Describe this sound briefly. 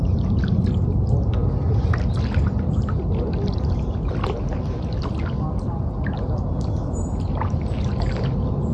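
Water trickling and dripping around a canoe moving on a river, over a steady low rumble.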